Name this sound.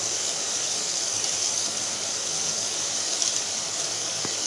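hiss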